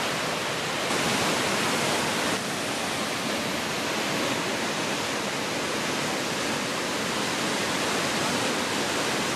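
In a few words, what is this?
waterfall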